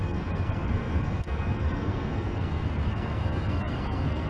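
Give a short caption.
Double-stack intermodal container train rolling past: a steady rumble of wheels on the rails.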